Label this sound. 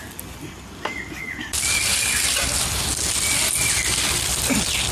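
insects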